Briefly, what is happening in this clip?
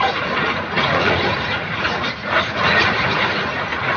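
Komatsu crawler excavator at work: its diesel engine running, with the squealing and clanking of its steel tracks and undercarriage throughout.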